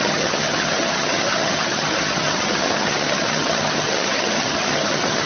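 Steady rush of flowing water over rocks, an even, unbroken sound.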